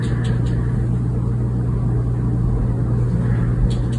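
Steady low background hum with a faint even rush, and a few faint ticks in the first second.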